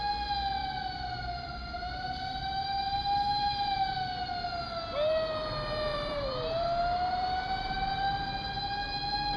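A miniature schnauzer howling along with an emergency vehicle's wailing siren: long tones that slowly rise and fall, with fresh howls starting abruptly about five seconds in and again near the end, where it is loudest.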